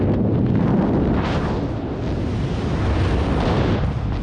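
Freefall wind rushing over a body-mounted camera's microphone: loud, steady buffeting with a deep rumble.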